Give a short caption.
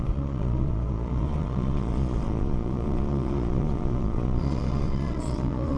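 The diesel engine of a JCB 4CX backhoe loader running under load while pushing snow, heard from inside the cab, its pitch shifting a few times.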